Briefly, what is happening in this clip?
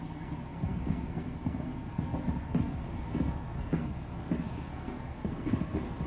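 Fire department ladder truck's diesel engine running as it rolls slowly past, a steady low rumble.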